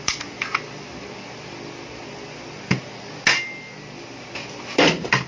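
Handling noise on a workbench: scattered sharp clicks and knocks as objects are picked up and set down. The sharpest comes a little past halfway, with a brief ring, and a short clatter of knocks follows near the end.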